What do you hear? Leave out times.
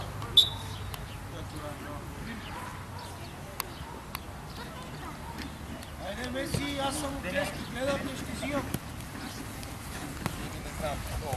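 Voices of people playing a small-sided football game.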